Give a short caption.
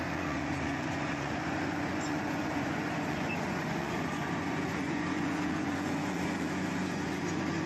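Shantui SD16 crawler bulldozer's diesel engine running under load as it pushes soil.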